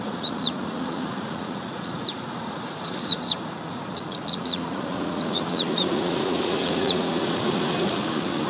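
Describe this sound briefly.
Bald eagles calling: short, high-pitched chirps that fall slightly in pitch, coming in scattered groups of two or three, over a steady background hiss.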